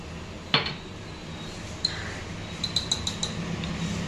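A metal spoon clinking on kitchenware while ground spices are added to a pan of curry. There is one sharp clink under a second in, then a quick run of light, ringing clinks about three seconds in, all over a steady low hum.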